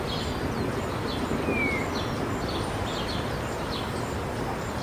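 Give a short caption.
Outdoor ambience.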